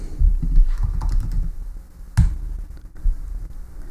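Computer keyboard typing: a run of soft, irregular key clicks, with one louder click a little past halfway.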